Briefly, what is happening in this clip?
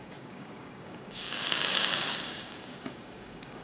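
Dual micro coils in a Tugboat rebuildable dripping atomizer firing on juice-soaked cotton while air is drawn through it.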